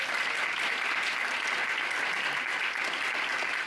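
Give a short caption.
A roomful of people applauding steadily and densely.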